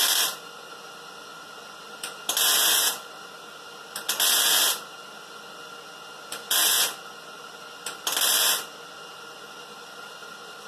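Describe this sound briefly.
Welder laying short tack and stitch welds on a car's sheet-metal quarter panel.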